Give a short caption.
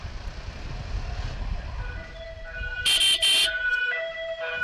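Vehicle horns honking in slow street traffic.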